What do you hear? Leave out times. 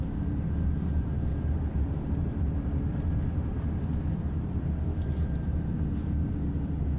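Scania OmniLink CL94UB city bus: the engine hum and a falling whine die down as the bus slows.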